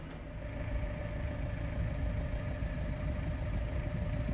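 Tractor engine running, heard from the driver's seat, getting louder about a second in, with a steady tone over the rumble.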